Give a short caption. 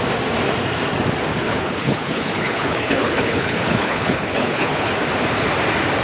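Freight train of enclosed autorack cars rolling steadily past: continuous rumble and rattle of the cars.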